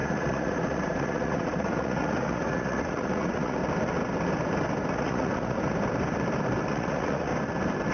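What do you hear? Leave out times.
Powerscreen Warrior 800 mobile screening plant running at work screening topsoil: its diesel engine and vibrating screen deck make a loud, steady mechanical din that never lets up.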